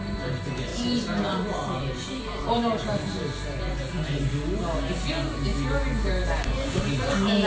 chatter in Irish pub
chatter, ireland, people, pub, women